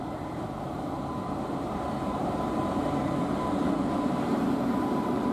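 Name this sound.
freight train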